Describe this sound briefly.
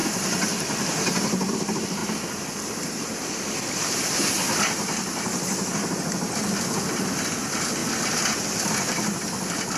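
Rhaetian Railway steam rotary snowplough cutting through deep snow: its spinning rotor churns and hurls the snow in a steady, dense noise.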